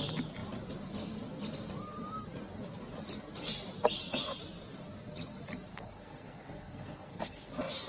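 Short high-pitched animal chirps and squeaks come in small clusters, quieter in the second half, with a few soft clicks.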